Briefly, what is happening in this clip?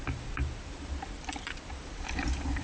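Footsteps and rustling of grass and leaves while moving through dense undergrowth, with scattered irregular light clicks and low thuds.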